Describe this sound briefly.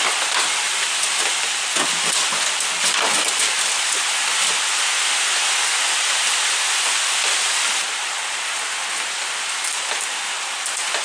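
Hands working trim, a door seal and wiring at a hatchback tailgate.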